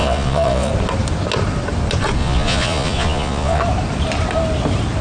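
Irregular sharp clicks and taps of a screwdriver working a screw in the plastic head cover of a MotorGuide Xi5 trolling motor, with a bird calling faintly in the background.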